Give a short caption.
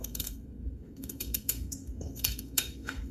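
Food being prepared by hand in a stainless steel bowl: a knife slicing a carrot into rounds held in the hand, giving many short crunchy clicks, with the pieces dropping into the bowl.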